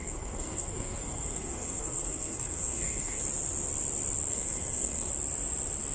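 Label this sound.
insects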